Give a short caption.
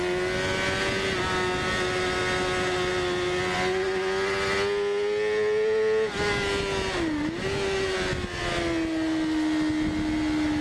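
Yamaha R6's 600 cc inline-four engine running hard at high revs, heard on board with wind noise.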